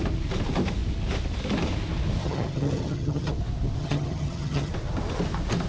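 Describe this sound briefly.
Wind buffeting a camera mounted high on a foiling A-Class catamaran, over rushing water.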